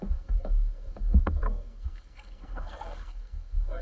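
Water lapping and paddle splashes against an outrigger canoe's hull over a low rumble, with several short knocks and a wash of splashing about three seconds in.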